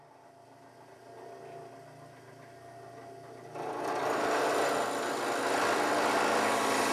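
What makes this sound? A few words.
drill press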